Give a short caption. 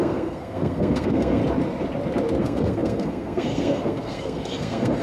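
Running noise heard inside a moving limited express train: the rumble and rattle of wheels on the track.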